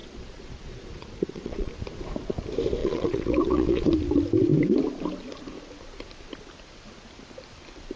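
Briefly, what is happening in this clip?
Underwater sound picked up by a submerged camera: faint scattered clicks and crackles throughout.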